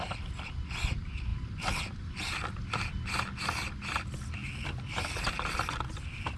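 Axial SCX24 1/24-scale rock crawler's small electric drivetrain working as it crawls over rock, with many sharp, irregular ratchet-like clicks from its gears and tyres.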